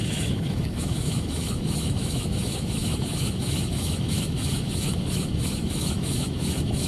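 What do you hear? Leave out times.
Relix Cetus Attach 1000 spinning reel retrieving a cast lure.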